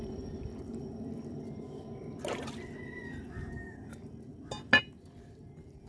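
Wet squelching and slithering as the guts and roe of a large common carp are pulled apart by hand, with a sharp click about five seconds in.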